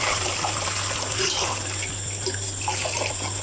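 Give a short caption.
Beef yakhni stock being poured from a pot through a steel mesh strainer into a steel pan, splashing.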